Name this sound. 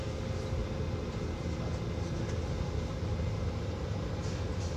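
engine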